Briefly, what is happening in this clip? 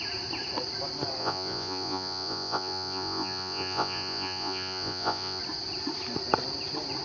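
Insects droning steadily at one high pitch.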